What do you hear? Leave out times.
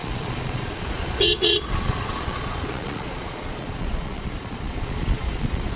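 Steady wind and riding noise from a Suzuki Gixxer 250 motorcycle on the move.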